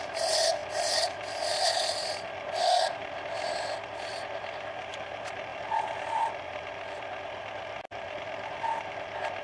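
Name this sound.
wood lathe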